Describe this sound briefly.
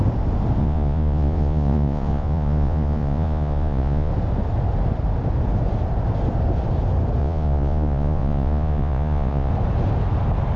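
Car driving along a city street: steady low road rumble with wind noise on the microphone.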